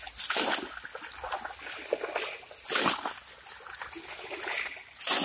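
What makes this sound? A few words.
water splash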